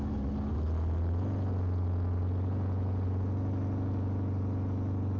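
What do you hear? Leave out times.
Corvette's V8 engine pulling away under load while towing a small camper trailer.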